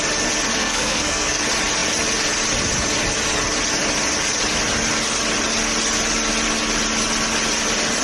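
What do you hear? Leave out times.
Horizontal cardboard baler line with its feed conveyor running: a steady mechanical hum carrying a few faint held tones.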